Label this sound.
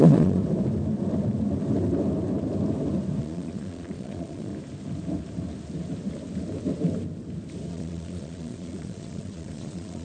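thunder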